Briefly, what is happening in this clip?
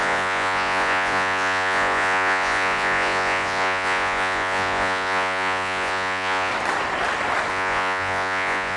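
Audience applauding steadily.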